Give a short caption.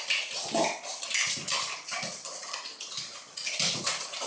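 Xoloitzcuintli puppies suckling at their mother: rapid, continuous wet smacking and slurping, with a few short vocal sounds from the puppies.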